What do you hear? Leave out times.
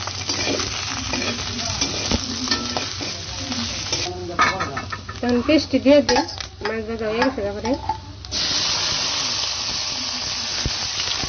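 Small freshwater fish frying in hot oil in an aluminium karahi: a steady sizzle, with a metal spatula stirring and scraping in the pan.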